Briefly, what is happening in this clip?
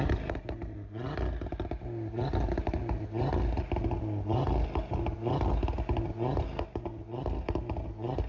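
Audi RS3's 2.5-litre turbocharged five-cylinder with RS sport exhaust, revved repeatedly while parked in short blips.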